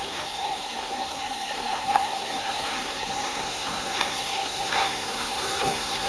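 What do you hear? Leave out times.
Steam locomotive hauling a train of coaches slowly past, steam hissing steadily with a constant tone running through it. Irregular clicks and clanks come from the wheels and running gear, and the sound grows louder as the train draws nearer.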